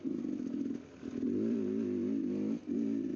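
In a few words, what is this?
dirt bike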